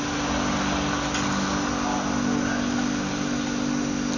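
Steady low mechanical hum made of several fixed tones, with one faint light tick about one and a half seconds in.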